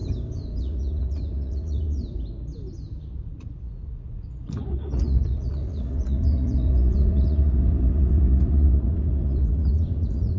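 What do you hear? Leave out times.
Small birds chirping in repeated bursts over the low rumble of a car's engine and road noise.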